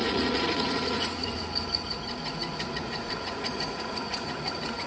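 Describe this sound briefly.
CMA Rapid Drill RD-32 CN CNC drilling line running, its motors giving a steady hum and whine.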